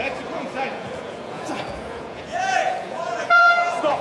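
End-of-round horn in an MMA arena: one steady, loud tone that starts suddenly about three and a half seconds in, over crowd noise and shouting, signalling the end of the round.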